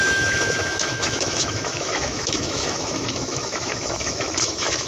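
Water boiling in an aluminium pot of leafy greens and carrots, a steady bubbling hiss, with a few light clicks of a metal spoon against the pot as the vegetables are stirred.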